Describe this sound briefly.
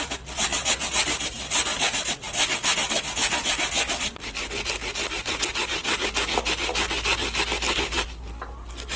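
A raw potato grated on a red plastic hand grater into a bowl: fast rasping strokes in long runs, broken by short pauses.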